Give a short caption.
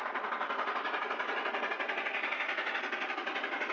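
LMS Stanier Class 8F two-cylinder 2-8-0 steam locomotive working hard up a gradient under load, its chimney exhaust blasting loudly and continuously along with the running of its train.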